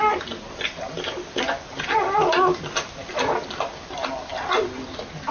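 Newborn Dutch Shepherd puppies, only hours old, squeaking and whimpering in short wavering calls again and again while they nurse, with small clicking suckling sounds between the calls.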